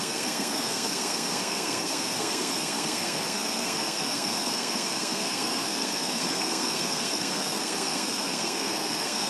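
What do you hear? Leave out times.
Steady rushing of whitewater: a creek pouring over low rock ledges, with a waterfall falling behind it.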